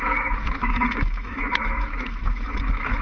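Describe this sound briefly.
Mountain bike riding down a wet, muddy trail in heavy rain: a steady rumble of wind and rain on the camera microphone, with tyres rolling through water and mud and scattered sharp clicks and knocks from the bike over rough ground.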